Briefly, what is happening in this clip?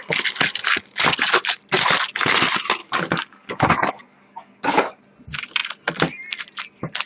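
Foil trading card pack wrappers being torn open and crumpled by hand.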